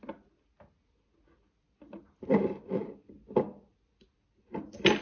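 Hands rummaging through a collection of perfume bottles on a table: a few rubbing and knocking noises about two and a half seconds in, then sharper clicks and knocks near the end.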